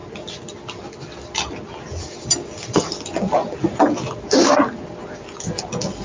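Scattered light clicks and knocks of small hard objects being handled, with a louder clatter just under four and a half seconds in.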